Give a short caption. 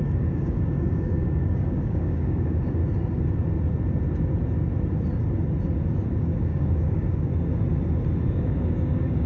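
Airbus A321 cabin noise during the climb after takeoff: a steady low rumble of jet engines and rushing air, with a faint steady whine above it.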